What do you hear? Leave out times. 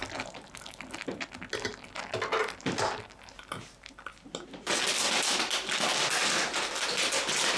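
Metal ladle stirring chopped vegetables in a stainless steel saucepan of steaming water, with scattered clinks and scrapes against the pot.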